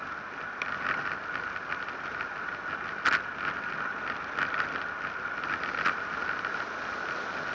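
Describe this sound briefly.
Road bike descending fast on asphalt: a steady rush of wind and tyre noise, broken by irregular sharp clicks and rattles as bumps in the road jolt the bike.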